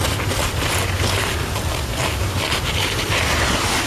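Gloved hands scraping and scooping loose, mica-rich soil, a quick run of soft, scratchy crunches that gets busier in the second half.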